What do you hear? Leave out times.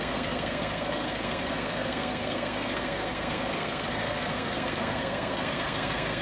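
Narrow-gauge diesel locomotive No. 3 Enterprise idling steadily while standing at the platform.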